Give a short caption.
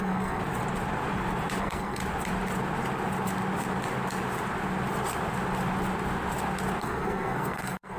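Tarot cards being handled and drawn by hand: light scattered clicks and rustles over a steady low hum.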